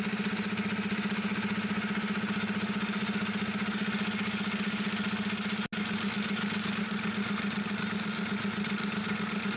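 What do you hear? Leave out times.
Compressed-air rock drill hammering steadily into sandstone as it bores a blast hole, a loud, fast, even hammering with a few brief breaks.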